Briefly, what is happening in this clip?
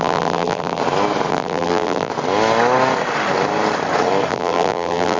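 Several vintage snowmobile engines running together, their pitch rising and falling as the sleds are revved and pull away.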